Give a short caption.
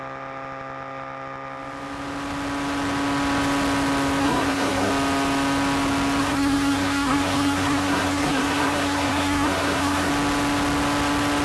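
The O.S. engine of a radio-controlled model airplane throttles up in a rising whine for takeoff.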